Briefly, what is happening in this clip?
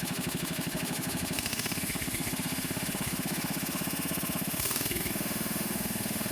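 John Deere 110 garden tractor's single-cylinder engine running steadily through an upright exhaust stack as the tractor is driven.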